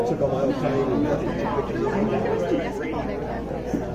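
Overlapping chatter of many people talking at once in a large room, with no single voice standing out.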